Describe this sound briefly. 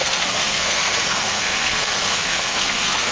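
Small rocky stream trickling and splashing down a short cascade between boulders, a steady, even water sound.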